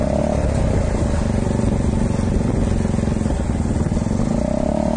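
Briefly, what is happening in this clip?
A motorcycle riding along a dirt track, its engine note swelling and easing off several times over a steady rumble.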